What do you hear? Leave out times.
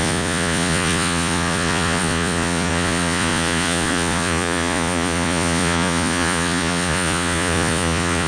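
MBB/Kawasaki BK 117 twin-engined helicopter running on the ground with its main rotor turning: a fast, even rotor beat under a steady high turbine whine, holding level without spooling up or down.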